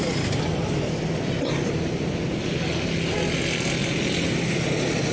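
Steady background hum of a running engine or motor, with one sharp click about one and a half seconds in.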